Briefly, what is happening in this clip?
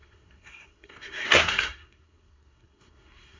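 Walking toy dinosaur on a wooden floor: an opening stretch of hissing noise.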